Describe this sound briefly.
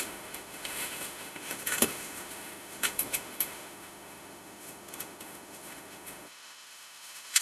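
Light, irregular clicks and clinks of small hardware being handled by hand: a board of copper electromagnet coils for a magnetic levitation kit being turned and fitted.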